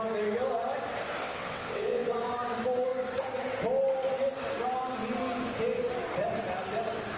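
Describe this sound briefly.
A man's voice talking continuously and indistinctly, echoing in a large hall, over the steady noise of electric 1/10-scale RC buggies racing on an indoor dirt track.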